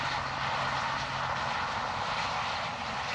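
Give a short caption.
Twin turboprop engines and propellers of an ATR 42 airliner running as it rolls along the runway.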